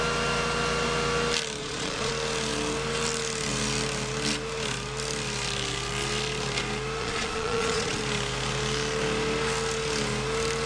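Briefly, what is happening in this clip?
Stump grinder running under load, its cutter wheel chewing into a tree stump with a dense hiss and spatter of flying wood chips over the machine's engine note.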